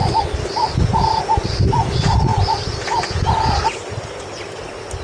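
A bird calling one short note over and over, about twice a second, with low rumbling thuds underneath. The calls stop about four seconds in.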